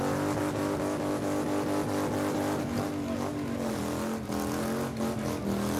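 Motorcycle engine held at high revs during a burnout. The pitch stays steady, dips briefly a little past halfway, then picks up again before falling near the end.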